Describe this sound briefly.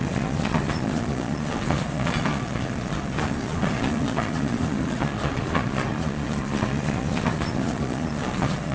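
Full-size passenger train passing close by, its coaches' wheels clattering steadily over the rail joints.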